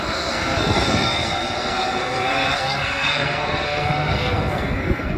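Engines of several dirt-track racing karts running at high revs as the field laps the oval, a buzzing whine whose pitch slowly shifts as they pull away.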